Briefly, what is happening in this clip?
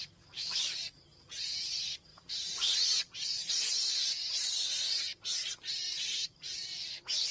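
Mongoose calling.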